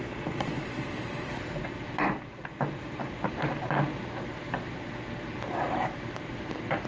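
A few light knocks and clicks of parts being handled on a tabletop: the white plastic seal-installation push tool and sleeve lifted off and set down, and the brass rod end cap picked up. The sharpest knock comes about two seconds in, over a faint steady hum.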